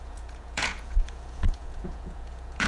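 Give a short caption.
Handling noise as a potted plant is worked out of its container: about four sharp clicks and cracks.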